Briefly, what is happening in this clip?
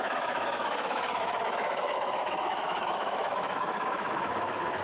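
A G-scale die-cast 4-6-4 Hudson model steam locomotive and a long train of freight cars rolling past on curved metal track. It makes a steady mechanical rumble, with ringing tones that slowly waver up and down in pitch.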